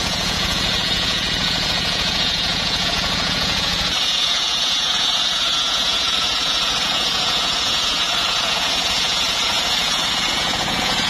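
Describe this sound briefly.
Homemade engine-driven table circular saw ripping a mahogany log lengthwise: the machine runs steadily under load, with a steady high-pitched cutting sound from the blade in the wood.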